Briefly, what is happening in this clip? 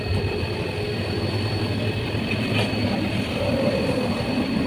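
A steady high-pitched insect drone.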